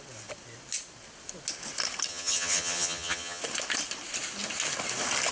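Scuba gear being handled while divers suit up: irregular light clicks, clinks and small rattles of harness clips and buckles, with one sharper click about half a second in.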